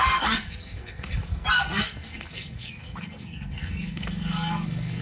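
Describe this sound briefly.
Domestic white geese honking.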